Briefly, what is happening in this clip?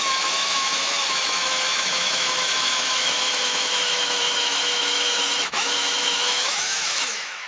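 Dnipro-M DSE-24DS corded electric chainsaw, 40 cm bar, mounted on a homemade frame sawmill, running steadily while it rips lengthwise through a walnut log.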